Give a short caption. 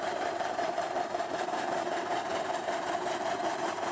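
Engine of a small vintage tractor running steadily under load as it pulls a plow.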